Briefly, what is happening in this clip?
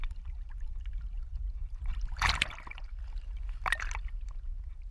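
A border collie swimming, heard from a camera on its back: water sloshing and splashing with a steady low rumble.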